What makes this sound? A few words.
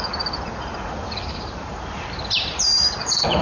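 birds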